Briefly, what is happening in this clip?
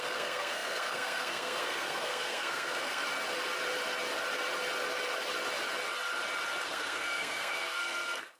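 Bernardo BF 30 G milling machine running.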